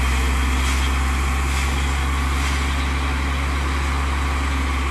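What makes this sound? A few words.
truck engine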